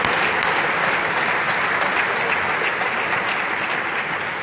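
Audience applauding, slowly dying away, with a few sharp clicks in the first second.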